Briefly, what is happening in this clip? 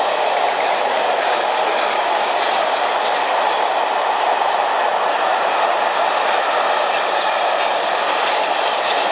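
Freight train of container flat wagons and covered goods wagons rolling past at speed: a steady rolling rumble with the wheels clicking over rail joints.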